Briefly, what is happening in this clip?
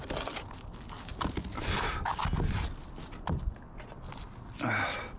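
Steel pry bar working against old asphalt shingles and gutter metal: scattered knocks and scrapes.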